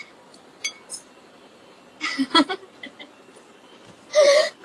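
A girl's short bursts of excited, nervous laughter and gasps: a cluster of them midway and a louder, high-pitched burst near the end. A few light clicks come in the first second.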